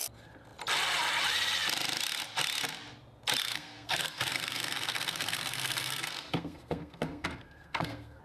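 Cordless impact driver driving fine-thread pocket screws through a long bit into cherry and maple frame pieces. It hammers in two runs of a couple of seconds each, with short bursts between them and a quick series of clicks near the end.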